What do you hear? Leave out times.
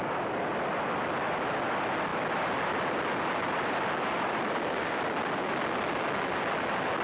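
Race car at speed heard from an onboard camera: a dense, loud blend of engine and wind noise.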